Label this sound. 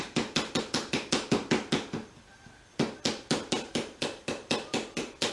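tapping tool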